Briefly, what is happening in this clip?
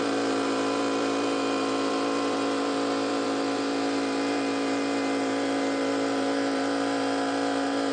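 DeWalt Emglo portable air compressor running steadily on test, its formerly seized pump working again after the repair.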